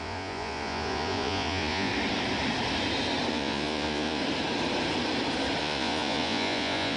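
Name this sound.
freight train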